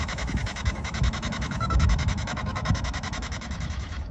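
P-SB7 Spirit Box radio sweeping through stations, giving a steady hiss of static chopped into rapid, even pulses.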